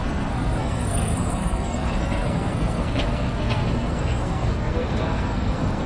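Steady low rumble of road traffic, a city bus among the vehicles, with the chatter of people walking close by.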